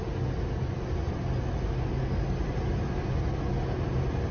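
Semi-truck's engine and tyres running at highway speed, heard from inside the cab as a steady low rumble with a faint steady hum above it.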